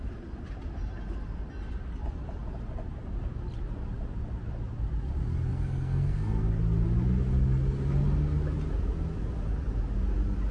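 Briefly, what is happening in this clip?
Downtown street traffic: a steady rumble of passing vehicles.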